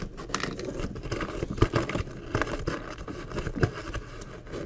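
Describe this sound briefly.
Small cut lead-wire slug cores clicking and rattling as they are handled and shifted in a cardboard box, with irregular cardboard scraping and rustling.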